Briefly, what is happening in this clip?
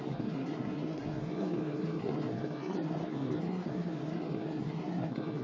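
Loud steady storm noise on board a ship: wind and heavy seas breaking over the bow.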